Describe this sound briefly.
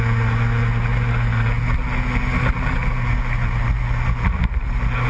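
Car engine driven hard, its revs climbing and falling again and again as the driver accelerates, lifts and shifts gear.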